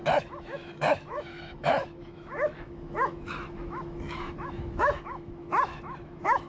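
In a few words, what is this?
dog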